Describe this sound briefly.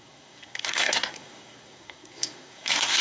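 Newspaper pages rustling and crinkling as a broadsheet is handled and folded.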